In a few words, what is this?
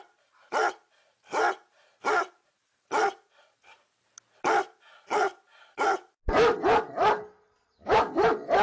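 dog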